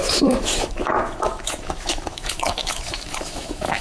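Close-miked chewing of soft braised meat: wet smacking and small crackling clicks of a mouth eating, with a short hum about half a second in.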